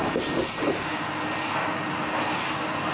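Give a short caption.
Vacuum cleaner running steadily: an even rushing noise with a constant hum.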